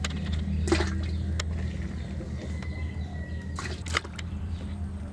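Pieces of cut fish dropped by hand into an aluminium basin of water: a few separate splashes and knocks against the basin, over a low steady hum.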